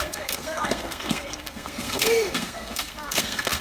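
Children in rubber wellington boots stamping and jumping in a shallow muddy puddle on a gravel path. The result is an irregular series of short splashes and slaps of boots hitting wet ground.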